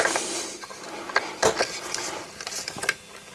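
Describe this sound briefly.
Screwdriver being worked at tight screws in the plastic base of a Sonos BR100.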